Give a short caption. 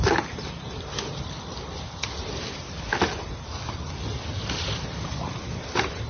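Steady high-pitched chorus of insects singing in the garden.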